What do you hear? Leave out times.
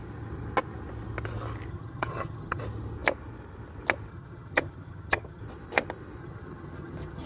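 Knife chopping vegetables on a wooden chopping board: about ten sharp taps at an uneven pace, over a low steady rumble.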